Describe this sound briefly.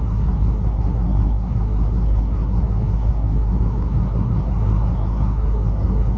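A vehicle engine idling, heard from inside the cab as a steady low rumble that does not change.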